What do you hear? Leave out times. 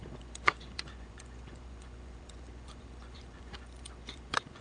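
Small metal standoffs and screws being fitted by hand to a Raspberry Pi Zero circuit board, giving light, scattered clicks and ticks at irregular intervals.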